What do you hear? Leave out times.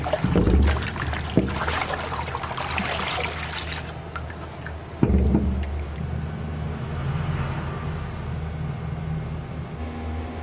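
Low-fat milk poured from cartons into a large stockpot of white sauce, splashing in short bursts.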